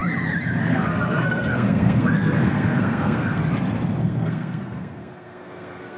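Vekoma suspended looping coaster train running along its steel track, a loud low rumble with high wavering squeals over it. The rumble fades about four and a half seconds in as the train moves away.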